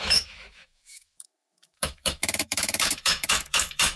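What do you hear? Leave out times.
Metal tools and small parts handled on a wooden workbench: a thunk.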